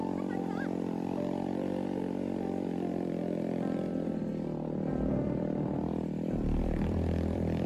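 Motorcycle engine running steadily under way on a gravel track, with the low rumble growing heavier about four and a half seconds in.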